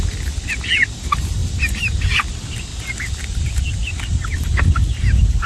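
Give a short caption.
A small flock of young hens making many short chirps and trills while pecking black soldier fly larvae from a hand, over a steady low rumble.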